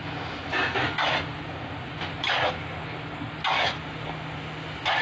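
Metal spatula scraping against a wok as stir-fried rice noodles (pancit bihon) are tossed: six short scraping strokes, irregularly spaced about a second apart, over a steady low hum.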